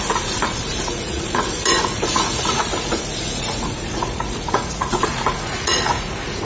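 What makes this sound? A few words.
stirring in pan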